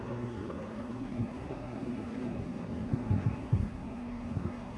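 MaxiMart vertical milling machine, a Bridgeport-type knee mill, humming steadily at its head, with a few soft knocks as the spindle brake lever is worked.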